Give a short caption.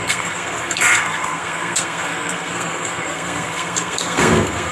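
Eating at a table: scattered small clicks of utensils on plates over a steady background hum.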